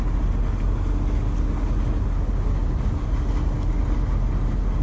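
Steady low rumble of a large moored ship's machinery, with a faint steady hum joining about a second in.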